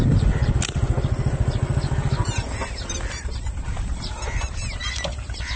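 A slingshot shot snaps once about a second in, over a low steady rumble that fades soon after. Birds then call with short arching chirps.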